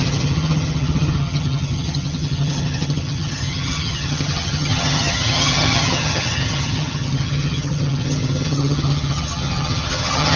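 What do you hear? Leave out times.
Royal Enfield Bullet single-cylinder motorcycle engines thumping at low revs as the bikes climb a rough dirt trail under load.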